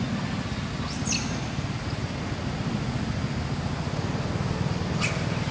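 Steady low outdoor rumble, like distant traffic, with two short, high chirps falling in pitch, one about a second in and one near the end.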